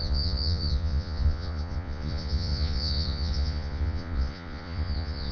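Small birds chirping in quick runs of short, high notes, three runs a couple of seconds apart, over a low steady rumble.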